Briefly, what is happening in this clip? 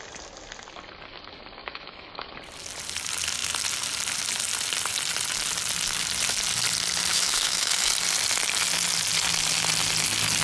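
Flour-coated hake steaks sizzling loudly in hot oil in a grill pan: a dense, crackling hiss.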